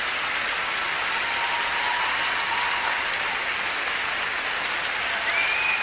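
Large audience applauding steadily, an even wash of clapping with a thin high tone rising and holding near the end.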